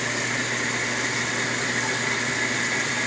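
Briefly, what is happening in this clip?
Steady hum and hiss of fish-room aquarium equipment running.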